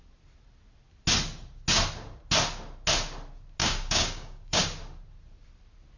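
ZEX dual-outlet nitrous purge solenoid being fired seven times in quick succession, each press a sharp hiss of nitrous venting through the twin nozzles that dies away in about half a second.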